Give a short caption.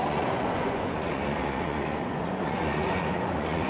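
AAV-7A1 amphibious assault vehicle's diesel engine running and its steel tracks clattering as it drives past. A steady low hum runs throughout.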